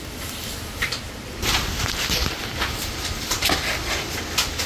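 Scattered light clicks and rustles, starting about one and a half seconds in, with a few short clinks; the sharpest clink, about three and a half seconds in, rings briefly.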